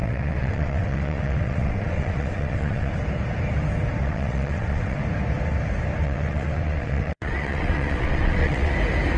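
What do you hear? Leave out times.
Steady low rumble of heavy diesel trucks idling.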